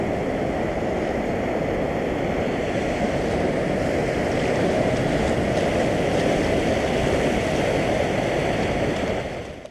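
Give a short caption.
Sea surf washing over shoreline rocks: a steady rushing wash that swells and eases slowly.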